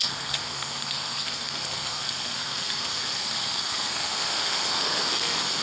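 Cat chewing a raw chicken wing: two sharp crunches right at the start, then scattered faint crackles of bone and gristle, and another crunch about five seconds in.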